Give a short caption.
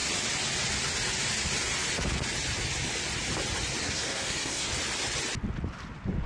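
Heavy hailstorm.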